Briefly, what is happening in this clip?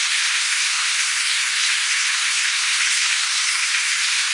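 Water running and splashing steadily down a rock face in a small cascade.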